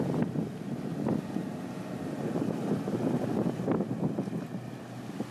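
Twin 150 hp Yamaha four-stroke outboards on an aluminium landing craft running at speed as the boat passes and pulls away, heavily buffeted by gusts of wind on the microphone.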